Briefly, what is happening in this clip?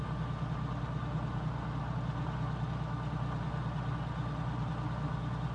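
Kubota combine harvester's diesel engine running steadily at constant speed, with a thin steady whine above the engine note.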